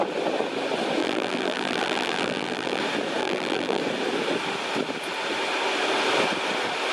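Jet aircraft engines heard as a steady rushing noise with a faint steady whine, slowly growing louder.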